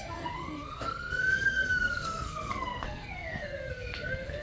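Emergency vehicle siren wailing, its pitch rising slowly and falling back in one long sweep of about four seconds, then starting to rise again near the end.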